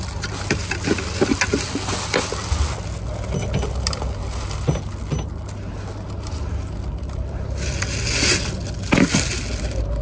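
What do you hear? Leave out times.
Close handling of a plastic carrier bag and a wallet: rustling with a few sharp clicks and knocks.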